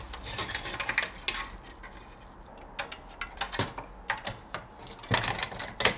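Irregular clicks, taps and light metallic rattles as a sheet-metal drive bracket holding a 3.5-inch hard drive is handled and set onto a steel mini-ITX computer case, with its cables being pushed into place.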